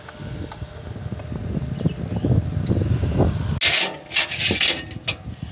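Wind buffeting the microphone as a low rumble that grows over the first few seconds, with a few small metal clicks from a wrench working a battery terminal clamp. About four seconds in there is a loud burst of scraping and rustling.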